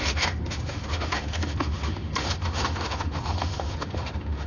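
Cardstock treat box being folded along its pre-scored creases: irregular crinkles and sharp clicks of stiff paper bending and tabs snapping, over a low steady hum.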